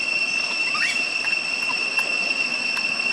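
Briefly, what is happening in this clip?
Insects droning in one steady, continuous high-pitched tone, with a few faint clicks over it.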